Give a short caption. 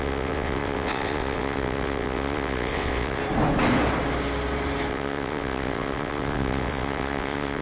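Heavy hot forming press and its hydraulics running steadily: a constant two-note machine whine over a deep rumble that comes and goes. A few metallic clanks.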